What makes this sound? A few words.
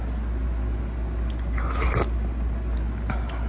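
person eating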